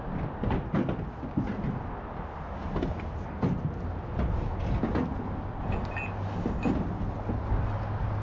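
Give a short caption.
Irregular knocks and clattering, a dozen or so sharp strikes, over a steady background noise.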